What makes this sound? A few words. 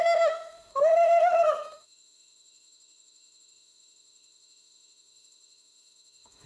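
animal call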